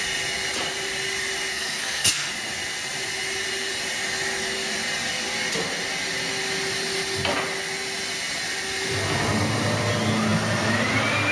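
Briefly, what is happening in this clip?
1995 Busellato Supereasy CNC router: a steady rushing hiss of running machinery.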